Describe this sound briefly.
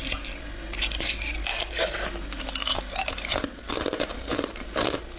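Clear ice being bitten and chewed close to the microphone: a dense, continuous run of sharp crunches and cracks.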